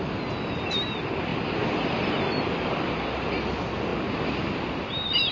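Steady outdoor rushing ambience with a few short bird chirps, one about half a second in and a quick cluster near the end.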